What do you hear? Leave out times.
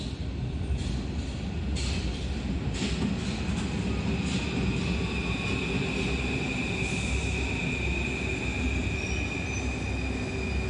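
Paris Métro MF 01 trains pulling into the station on steel wheels, with a steady low rumble.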